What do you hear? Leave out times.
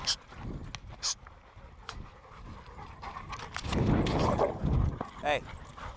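A pack of excited dogs running on a dirt trail around a walker.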